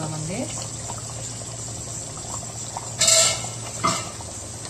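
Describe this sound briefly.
Thick tomato-and-butter curry gravy simmering in a nonstick pan, bubbling faintly over a steady low hum.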